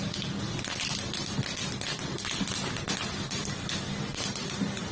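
Mustard seeds spluttering in hot oil in a frying pan, along with cumin and urad dal: irregular sharp pops and crackles, several a second.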